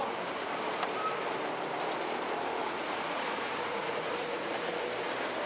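Steady street traffic noise, a passing heavy vehicle such as a bus or truck, with a faint engine drone.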